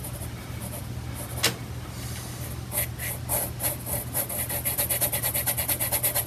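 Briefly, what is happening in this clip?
Pencil shading on sketchbook paper.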